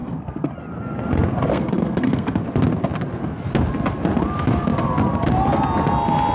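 Fireworks going off in quick succession: a dense run of sharp cracks and bangs, with long steady whistle-like tones joining about four and a half seconds in.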